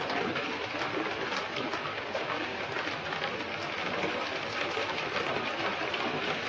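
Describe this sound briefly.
Heavy rain falling steadily, an even hiss with many small drop ticks through it.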